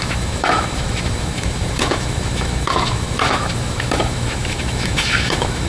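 Pickleball rally: paddles striking the plastic ball in six sharp pocks at uneven intervals, about a second apart.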